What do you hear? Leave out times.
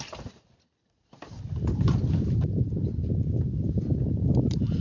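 Wind buffeting the microphone on an open boat.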